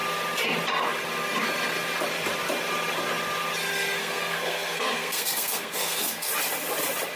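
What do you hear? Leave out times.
Pen scratching across a wooden block as curved lines are traced along a curved pine board used as a template.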